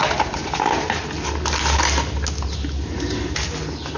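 Zipper of a zippered sunglasses case being drawn open around the case, faint, in short irregular bursts with small clicks from handling.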